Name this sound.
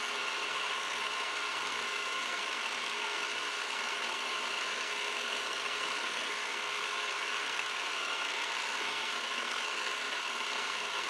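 milling machine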